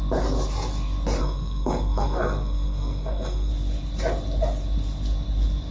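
Wooden spatula stirring and scraping grated carrot halwa in a metal kadai, a soft scrape about every half second, with one sharp knock of the spatula near the end.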